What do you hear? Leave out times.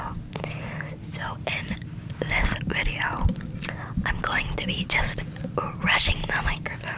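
A young woman whispering close into a microphone, with frequent short, sharp mouth clicks throughout.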